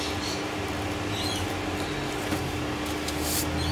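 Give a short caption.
Light handling of paper and card over a steady low hum.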